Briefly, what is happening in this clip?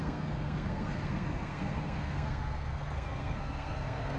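John Deere 8430 tractor's six-cylinder diesel engine running steadily as the tractor drives along.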